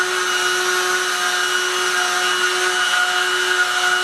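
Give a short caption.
Handheld electric heat gun running steadily, its fan motor giving an even-pitched whir over the rush of hot air. It is softening the plastic tabs of a honeycomb intake mesh so they can be bent over and set.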